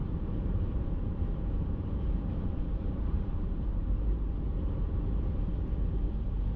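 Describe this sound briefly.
Steady road and engine noise heard inside a car cruising along a multi-lane road: a continuous low rumble with a faint steady whine above it.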